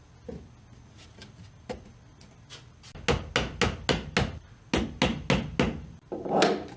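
A few faint clicks of handling, then a quick series of sharp knocks on wood, about four a second, starting about two and a half seconds in, with a few louder knocks near the end.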